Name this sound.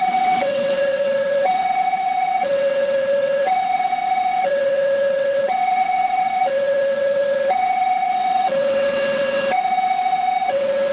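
siren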